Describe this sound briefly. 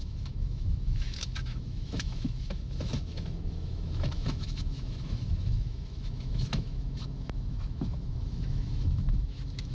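Toyota Corolla LE four-cylinder car being driven hard on a winding road: a steady low rumble of engine and tyres, with the engine note rising and falling.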